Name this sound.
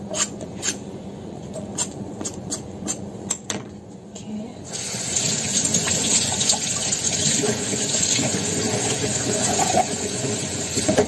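water tap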